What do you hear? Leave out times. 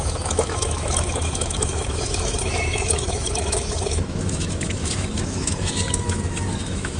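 Water poured from a plastic bottle, splashing and trickling onto the fleshy leaves of aloe vera plants.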